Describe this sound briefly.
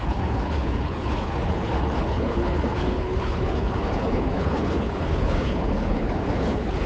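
Tokyo Metro Marunouchi Line subway train at an underground platform.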